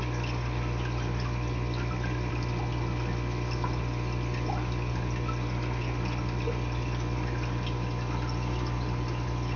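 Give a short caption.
Aquarium pump running with water moving in the tank: a steady low hum with faint trickling and a few small ticks.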